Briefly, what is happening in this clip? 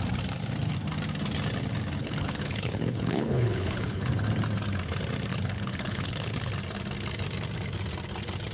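Hot rod engines rumbling as cars drive slowly past one after another.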